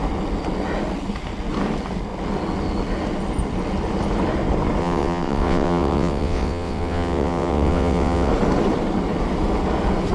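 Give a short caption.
Mountain bike riding a trail: a steady rumble of tyres over rough ground and wind on the microphone, with scattered rattles and clicks from the bike.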